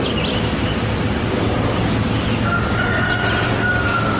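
Wild birds calling: two quick chirps near the start, then one long, steady whistled note lasting about a second and a half in the second half. A single short, dull knock comes right at the start.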